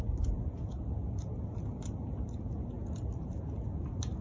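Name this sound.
pruning shears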